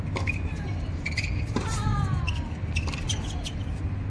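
Tennis rally on a hard court: a tennis ball struck by rackets and bouncing, sharp pops about once a second, some followed by a short falling-pitch squeak or cry, over a steady low rumble.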